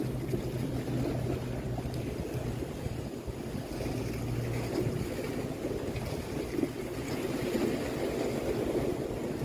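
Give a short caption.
Sea waves washing against the breakwater rocks, with wind on the microphone, under a low engine drone that steps to a new pitch a few times.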